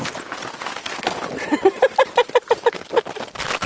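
A dog's quick run of short, pitched yips, about six a second, starting just before halfway through, with a rougher, noisier start.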